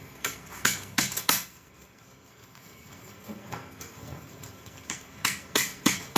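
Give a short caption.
Hammer strikes.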